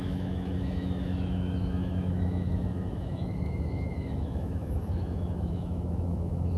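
Steady low rumble of airflow with a faint whine from an FPV drone's propellers, drifting slowly in pitch as the throttle changes.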